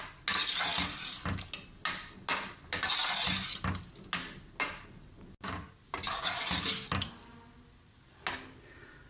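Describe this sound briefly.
Metal spoon stirring a thick creamy pea curry in a stainless steel pot: a run of sharp clinks against the pot with wet scraping between them.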